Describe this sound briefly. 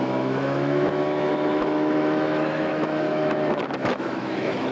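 A circa-1983 Evinrude 60 hp two-stroke outboard running at full throttle, its engine note rising and falling in pitch several times, over the rush of the wake.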